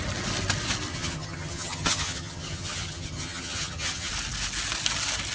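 Gloved hands pulling pods out of a halved jackfruit: thin plastic gloves crinkling and the sticky fruit flesh tearing wetly, with scattered small clicks.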